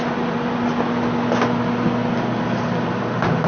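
Hitzer 710 anthracite coal stoker furnace running with a steady mechanical hum. A couple of sharper clicks come near the end.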